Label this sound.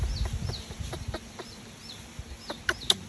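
animal call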